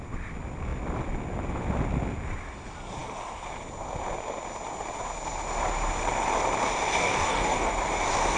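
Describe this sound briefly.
Wind buffeting the microphone during a ski run, with the hiss of skis sliding over snow.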